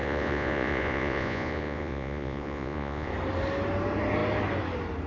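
Jet airliner engines running: a steady rush of engine noise with a thin whine that wavers in pitch, rising and dipping about two-thirds of the way through.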